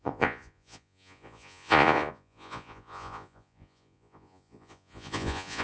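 Plastic packaging bags crinkling and rustling as they are handled, in several short bursts, loudest about two seconds in and again near the end.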